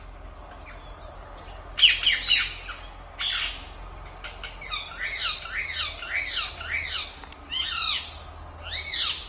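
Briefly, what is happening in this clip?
Rose-ringed parakeet calling.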